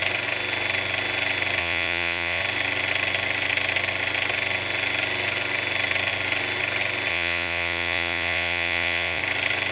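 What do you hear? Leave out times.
A big mixer running steadily: a constant mechanical hum with a higher whine over it, unchanging throughout.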